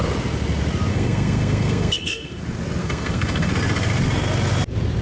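Two-wheeler engine running steadily under way in town traffic, with a short vehicle horn toot about one and a half seconds in.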